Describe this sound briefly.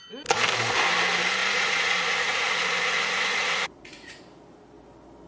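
A Magic Bullet personal blender blending a smoothie.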